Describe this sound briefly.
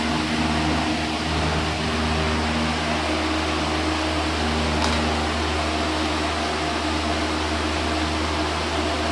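A small motor or fan running with a steady low hum that holds one pitch.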